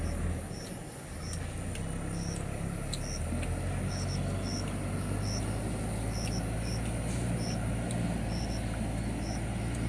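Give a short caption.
Outdoor background.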